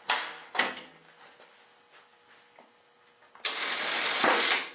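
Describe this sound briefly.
Harbor Freight 3000 lb electric winch on a Honda Recon ATV, run in about eight short bursts to raise and lower a plow blade.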